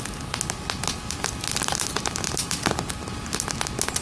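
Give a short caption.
Small fire crackling in a bundle of dry grass stalks.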